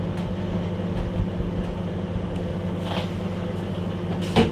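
A steady low hum with several even pitched lines, with a single sharp knock about four and a half seconds in.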